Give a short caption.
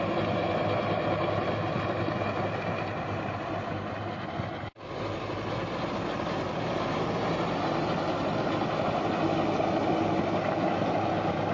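Sonalika DI 750 tractor's diesel engine running steadily under load while pulling a rotavator through dry soil.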